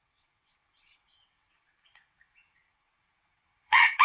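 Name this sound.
junglefowl rooster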